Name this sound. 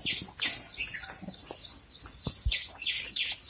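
bird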